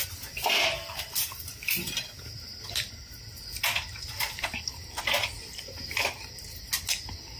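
Crispy fried chicken being bitten and chewed: scattered crunches and clicks about a second apart, the loudest about half a second in.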